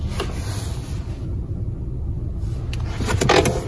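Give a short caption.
Car centre-console plastic trim being handled.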